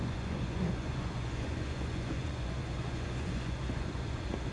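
Steady low engine rumble under an even, constant hiss.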